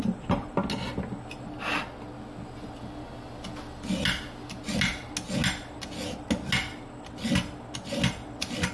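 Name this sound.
vegetable peeler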